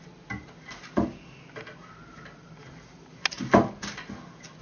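Handling knocks and rubbing as a knitted sock is pulled over the metal-wire cage of a sock aid on a tabletop: several short sharp knocks, the loudest pair about three and a half seconds in.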